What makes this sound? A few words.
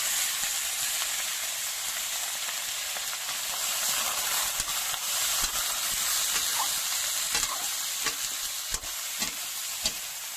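frying meat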